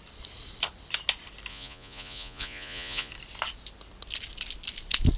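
Paper tissue crinkling as it is handled, with scattered light clicks and taps, and a dull thump near the end.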